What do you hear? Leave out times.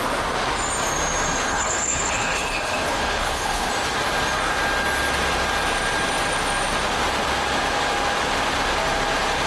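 Steady running noise of a Hong Kong double-decker tram on a busy city street, heard from on board, mixed with road traffic.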